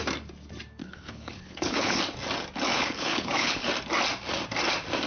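Hand-operated plastic food chopper whirring as it is worked in repeated strokes, about two a second, its blades cutting halved onions. A knock as the lid is snapped on comes right at the start.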